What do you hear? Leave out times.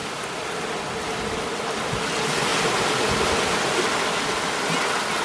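Ocean surf washing onto a sandy beach.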